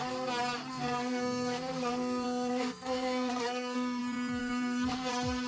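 Homemade rotary tool's high-speed 555 DC motor running steadily as its thin bit cuts a square opening in a plastic sheet. Its pitch wavers slightly as the bit bites, with a brief dip about two and a half seconds in.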